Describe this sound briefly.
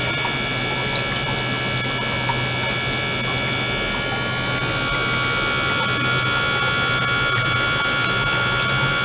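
Ultrasonic cleaning rig running: a steady electrical hum with several steady high-pitched whining tones.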